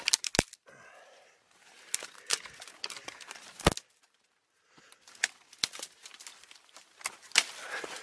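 Footsteps through dry leaf litter and undergrowth, with sharp cracks of twigs snapping underfoot, the loudest about three and a half seconds in, and a brief pause just after. Leaves and branches rustle as they brush past.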